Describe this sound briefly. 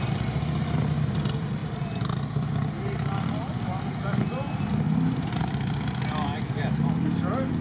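Street traffic with motorcycles going past: a continuous low engine sound whose pitch slowly rises and falls, with indistinct voices now and then.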